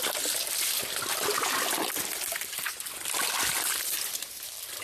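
River water trickling and splashing, with two louder swells of splashing about two seconds in and near four seconds.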